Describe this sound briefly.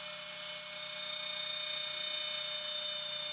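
Trim router spindle on a homemade CNC machine running with a steady high whine as it cuts a letter outline into a board. Under it, the machine's stepper motors hum in low tones that shift pitch in steps as the axes move.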